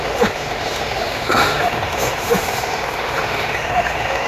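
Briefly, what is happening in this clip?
Pair of oxen pulling a plough through a field: a faint steady background broken by a few short, sharp sounds.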